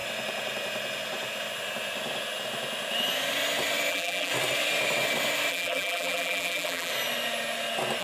Sound effects > Objects / House appliances
A hand mixer recorded on a phone.